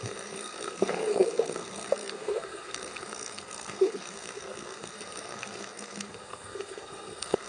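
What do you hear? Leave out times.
Underwater sound heard through a submerged camera: a steady muffled hiss with bubbling gurgles now and then and scattered sharp clicks.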